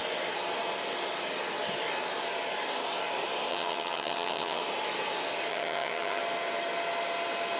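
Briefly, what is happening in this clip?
Handheld hair dryer running steadily, a rushing blow with a steady whine.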